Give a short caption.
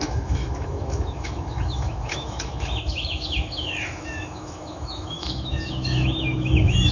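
Small birds chirping and singing.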